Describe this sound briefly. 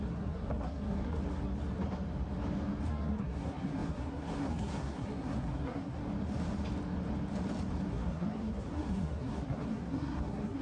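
Diesel railcar engine idling with the train standing still.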